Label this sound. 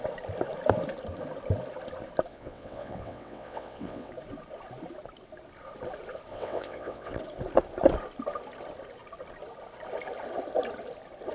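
sea water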